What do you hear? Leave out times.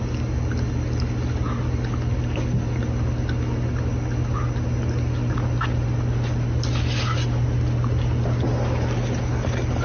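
A dog chewing pieces of desalted gompi (sea trumpet kelp): sparse soft chewing clicks.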